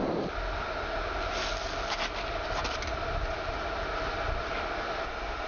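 Stick welding of steel square tubing with a small inverter arc welder: a steady crackling hiss with a constant buzz, settling in about half a second in.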